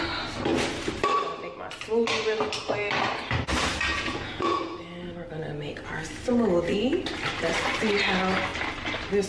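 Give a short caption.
Dishes and plastic and glass containers knocking and clinking as they are handled and set down on a kitchen counter, with a voice at times.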